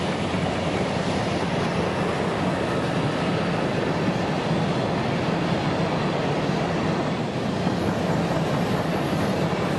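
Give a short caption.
Canadian National diesel freight train passing.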